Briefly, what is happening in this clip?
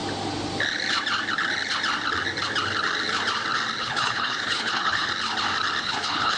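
Electric-motor-driven wood shaving crusher running, its belt drive humming with a high whine.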